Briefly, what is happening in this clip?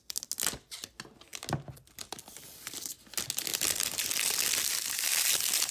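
Clear plastic shrink wrap being peeled off a phone box and crumpled by hand. Scattered crackles come first.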